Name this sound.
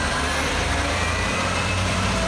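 garbage truck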